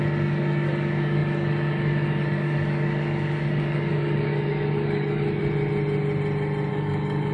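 An engine idling steadily: an even hum with several fixed tones that neither rise nor fall.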